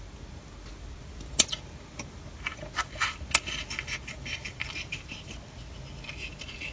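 Small scissors cutting a slit in a leathery ball python egg, heard as faint scattered snips and clicks, with one sharper click a little over a second in.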